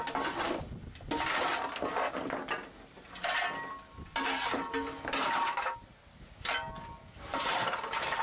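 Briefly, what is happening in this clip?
Fireman's steel coal shovel on a narrow-gauge steam locomotive's footplate, scraping up coal and knocking against the firebox door as coal is fed to the fire.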